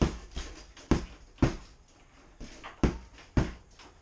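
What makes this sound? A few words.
punching bag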